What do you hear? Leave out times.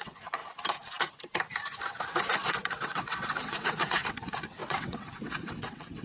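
Rapid, irregular clicking and scraping of metal on metal from hand work on a pocket knife's parts.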